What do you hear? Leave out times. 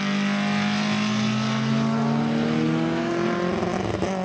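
Drag-racing car accelerating hard down the strip, its engine pitch climbing and dropping back at each gear change.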